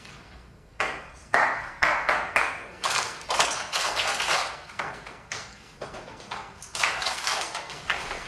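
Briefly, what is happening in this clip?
A group of young children doing body percussion.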